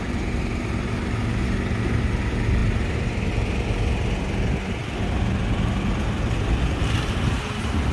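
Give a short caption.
Street traffic: engines running steadily and vehicles passing.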